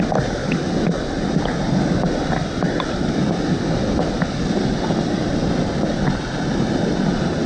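Waterfall pouring into a plunge pool: a steady rushing noise, with irregular small splashes and slaps of water close by.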